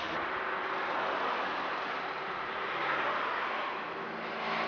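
Motorcycles riding past close by: a loud, steady rush of engine and road noise, with a low engine hum audible near the start and again near the end.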